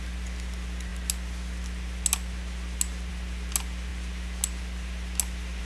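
Computer mouse clicking: quiet, sharp single clicks about once a second, with one quick double click, over a faint steady electrical hum.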